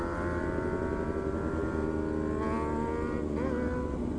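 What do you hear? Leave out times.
Kawasaki ZX-6R inline-four running through an aftermarket exhaust with its dB killer removed, very loud, on the move. The revs hold fairly steady.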